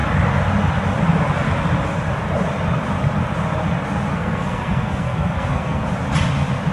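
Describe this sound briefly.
Steady background rumble and hiss of a large gym hall, even throughout.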